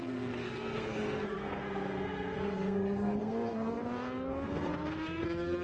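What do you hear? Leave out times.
Superbike racing motorcycle engines on track.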